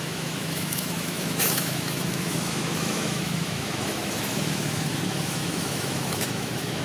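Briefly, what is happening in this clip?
Steady outdoor background noise with a low hum, like a distant engine.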